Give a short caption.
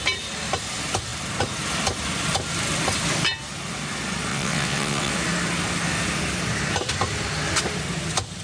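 Meat cleaver chopping through raw chicken and bone onto a wooden chopping block: repeated sharp chops in quick runs. Under the chops runs a steady low hum of traffic.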